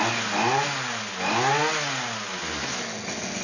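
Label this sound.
two-stroke engine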